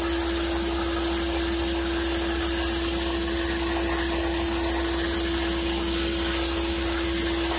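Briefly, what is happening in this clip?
Pressure washer spraying water through the grate into a concrete pump truck's hopper.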